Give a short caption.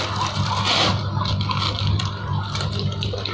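A child eating fried rice by hand from a paper wrapper: chewing and small clicks.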